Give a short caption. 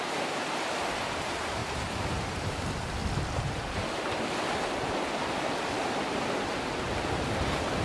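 Steady rushing of wind and choppy water, with wind buffeting the microphone.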